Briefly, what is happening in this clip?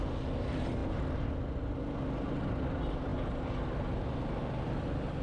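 Motorcycle running as it rides through town traffic, with a steady low rumble of wind on the microphone.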